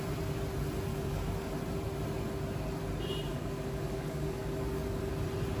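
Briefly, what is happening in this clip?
A motor running steadily: a constant hum over a low drone, unchanging throughout.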